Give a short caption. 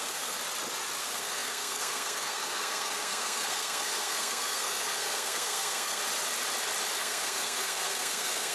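Yanmar ER470 crawler combine harvester running under load as it cuts rice: a steady, dense engine-and-machinery din.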